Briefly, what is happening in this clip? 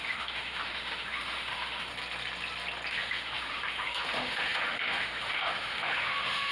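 Coated chicken pieces frying in hot oil in a skillet: a steady sizzle with small crackles and pops.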